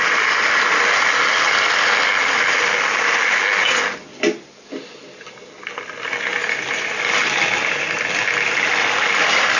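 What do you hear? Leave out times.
Model railway train running on the track: a steady whirring with clicking of wheels over the rails. It swells loud as the train comes near and drops to quieter scattered clicks as it runs further off, with three loud passes.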